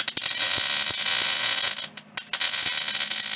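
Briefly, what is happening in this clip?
Arc welding on a 1985 Ford Ranger's steel cab floor.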